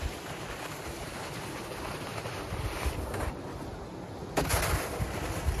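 Wind rumbling on the microphone, with a plastic snow dump being pushed through snow; a louder scraping rush comes about four and a half seconds in.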